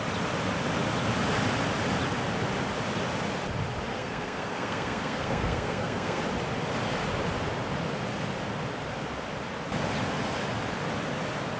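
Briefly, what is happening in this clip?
Sea surf breaking and washing against a rocky lava shoreline: a steady rush of water that swells and eases a little.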